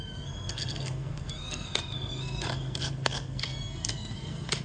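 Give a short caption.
A metal spoon clicking against crab shell and plate as crab meat is picked apart, with scattered sharp clicks.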